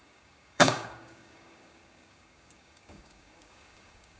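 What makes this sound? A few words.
air rifle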